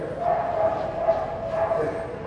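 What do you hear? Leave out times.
Dogs barking and whining, with people's voices mixed in. A long held whine or howl comes first.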